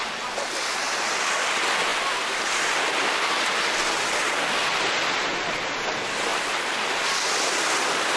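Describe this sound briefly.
Ocean waves breaking on the shore.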